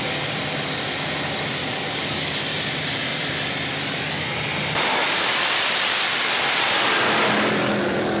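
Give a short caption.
Jet dragster's turbine engine running with a steady whine and rush.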